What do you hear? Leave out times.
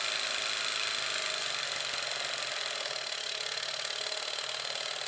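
Small Stirling hot-air engine built from a computer hard drive, running steadily on its burner flame with its platter flywheel spinning: an even mechanical whir.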